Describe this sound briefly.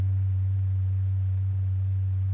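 Steady low pure tone, the note exciting a powder-strewn paper diaphragm in a cymatics experiment, with faint overtones.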